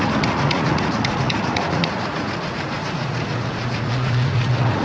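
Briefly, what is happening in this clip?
Cloth soaked in blending solution rubbing over a car bonnet's painted surface, wiping off excess touch-up paint.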